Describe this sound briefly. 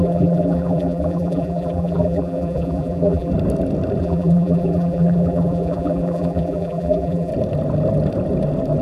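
Steady, muffled underwater rushing noise with a constant low hum, as machinery noise carries through the water to a submerged camera.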